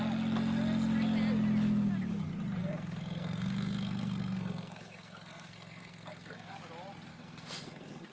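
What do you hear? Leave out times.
A vehicle engine idling steadily.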